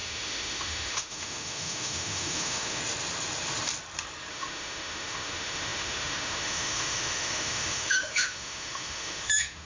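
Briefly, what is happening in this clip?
Water spraying from a Delta In2ition shower head onto tile, a steady hiss that changes abruptly several times as the spray mode is switched between patterns.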